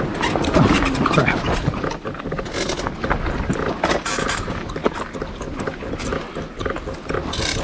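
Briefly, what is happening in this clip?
Cyrusher XF900 fat-tire e-bike jolting slowly over rocks and roots on a technical trail descent: irregular knocks, clatters and rattles from the tires, frame and drivetrain.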